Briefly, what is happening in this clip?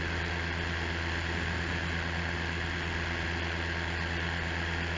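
Gyrocopter engine and propeller running steadily during the climb after takeoff, with wind hiss on the onboard microphone.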